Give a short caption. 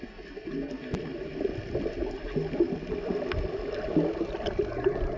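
Muffled underwater gurgling and bubbling, with a few light clicks, from a freediver's exhaled air bubbles, picked up by a camera under water.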